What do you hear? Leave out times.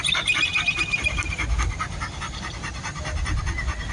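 Belgian Malinois panting quickly and evenly with her tongue out.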